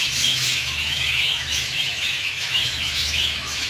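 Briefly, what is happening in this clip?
A group of young budgerigars chattering and chirping continuously: a steady, busy twitter with no pauses.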